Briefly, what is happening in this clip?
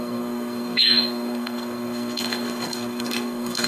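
Cockatoo foraging at a toy: a faint short chirp.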